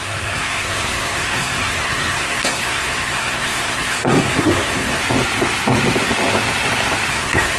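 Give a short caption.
Vegetables in tomato purée sizzling steadily in a frying pan.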